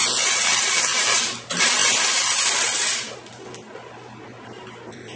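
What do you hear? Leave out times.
MIG wire-feed welder arc hissing and crackling as a bead is laid on a steel frame bar, in two runs.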